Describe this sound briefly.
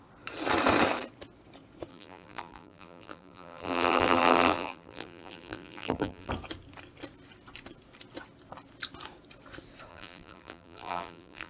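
Close-miked eating of spicy stir-fried squid and thick udon noodles.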